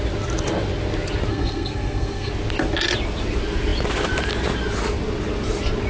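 Sharp metallic clicks and knocks from sewing machine parts being handled, the loudest a little under two and a half seconds in, over a low steady hum.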